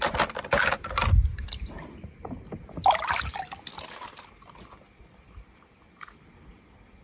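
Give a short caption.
Water splashing, pouring and dripping as small toy cars are dipped into and lifted out of a shallow tub of water by hand. It comes in several separate bursts with quiet gaps between, and short clicks among them.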